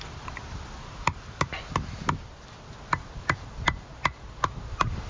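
Rubber mallet tapping an old seal stacked on a new output shaft seal, driving the seal into a BMW rear differential housing. A steady run of sharp taps, about two to three a second, starts about a second in, as the seal is worked in evenly around its edge.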